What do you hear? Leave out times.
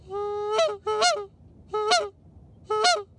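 Goose call blown close by in a run of about six loud honks, each breaking sharply from a low note up to a higher one.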